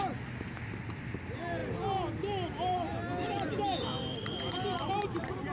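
Several people shouting and calling out at once during a flag football play, voices rising and falling without clear words. A steady high tone sounds for about a second around two-thirds of the way through.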